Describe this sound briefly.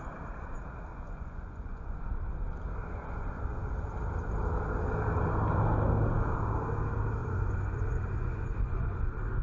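Strong wind buffeting the camera microphone.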